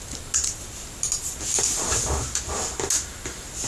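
Typing on a computer keyboard: a run of key clicks at an uneven pace.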